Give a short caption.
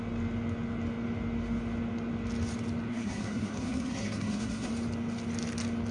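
A steady low-pitched electrical hum from a running appliance fills the room. Over it come a few faint clicks and crinkles as a plastic bag of blended jute mallow is handled and cut open with scissors.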